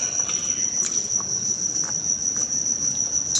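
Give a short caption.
A steady high-pitched insect-like trill, with scattered small clicks and smacking from someone eating by hand from a steel plate.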